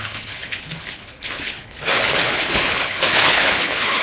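Plastic packaging crinkling and rustling as it is handled, louder from about halfway through.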